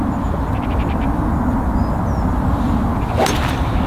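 A five wood striking a golf ball off the fairway: one sharp crack of impact about three and a half seconds in, over steady low background noise.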